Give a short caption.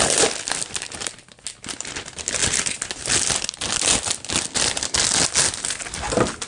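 Clear plastic bag crinkling and rustling in the hands as a router is slid out of it.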